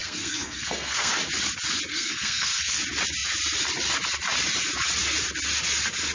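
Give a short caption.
Blue shop towel rubbed back and forth over stained pine boards, a continuous scrubbing hiss of quick overlapping strokes as the excess wood stain is wiped off to even out the finish.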